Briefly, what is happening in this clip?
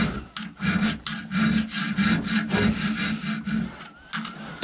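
Small hand file worked back and forth in a dovetail slot on the underside of a muzzleloader barrel: a long run of short rasping strokes while the slot is shaped to fit a lug.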